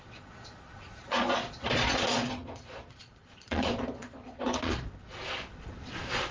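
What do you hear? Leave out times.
Handheld electric angle grinder cutting through a steel bolt.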